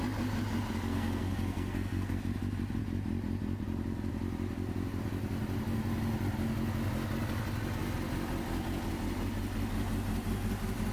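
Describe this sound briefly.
Kawasaki ZX-6R's inline four-cylinder engine idling steadily.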